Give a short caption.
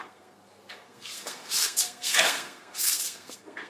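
A meal tray with dishes being carried and set down on an overbed table: a series of short knocks, rattles and clinks.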